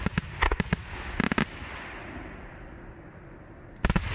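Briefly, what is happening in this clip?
Fireworks display.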